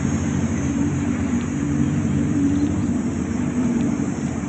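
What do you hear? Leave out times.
A motor engine running steadily: a low hum that drifts a little in pitch, over a constant hiss.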